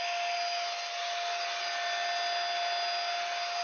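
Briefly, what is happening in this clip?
QOUTOO cordless stick vacuum's motor running with a steady high whine.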